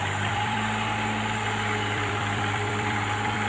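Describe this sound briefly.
Komatsu mini excavator's diesel engine running steadily while the arm and bucket are worked, its note shifting in steps a few times as the hydraulic load changes.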